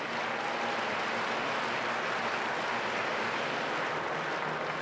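Steady crowd noise with applause from the audience in a weightlifting hall.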